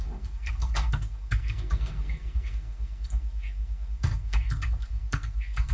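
Typing on a computer keyboard: irregular runs of quick key clicks as text is entered.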